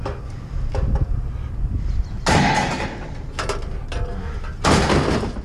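Sheet-metal light fixture housings knocking and clattering as they go into a pickup truck bed: a few light knocks, then two loud clatters about two and a half and five seconds in.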